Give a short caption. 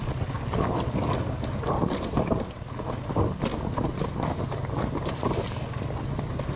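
Off-road enduro motorcycle engine running at low revs, with irregular knocks and clatter over it.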